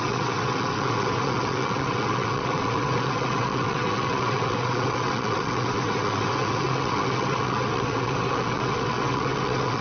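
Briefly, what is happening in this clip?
MAP gas hand torch burning with a steady hiss as it heats a shrink-fit tool holder to expand it and release the endmill, over a steady low machine hum.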